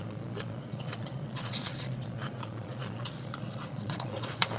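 Close-miked chewing of a mouthful of salad greens and chicken, with crunching and small wet mouth clicks, over a low steady hum.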